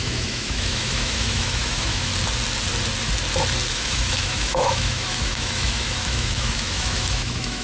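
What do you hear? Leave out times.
Onions and other chopped vegetables sizzling in oil in a nonstick frying pan, scraped and stirred with a wooden spatula.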